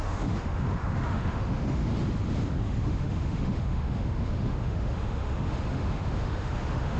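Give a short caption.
Wind buffeting the microphone over the rumble of a car driving: a steady low rumble.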